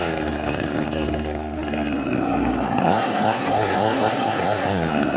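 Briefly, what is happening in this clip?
Husqvarna two-stroke gas chainsaw cutting into an oak log, its engine pitch rising and falling over and over as the chain bites into the wood and is eased back.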